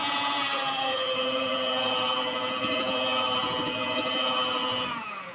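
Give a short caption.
Electric hand mixer whipping egg whites in a stainless steel bowl: the motor runs steadily, with occasional clicks of the beaters against the bowl.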